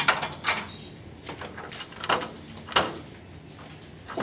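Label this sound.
kitten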